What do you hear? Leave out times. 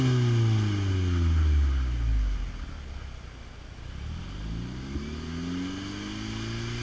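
2014 Mercedes-Benz CLA 250's turbocharged 2.0-litre four-cylinder revved at standstill through a TurboKits quad-tip axle-back exhaust.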